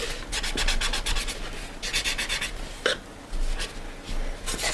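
Graphite pencil shading on drawing paper: rapid back-and-forth rubbing strokes, about eight to ten a second, in short runs with brief pauses, laying in a soft fading shadow.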